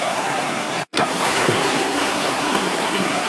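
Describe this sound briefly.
Rushing water of a rocky stream and its rapids: a steady, even rush, broken by several abrupt edit cuts.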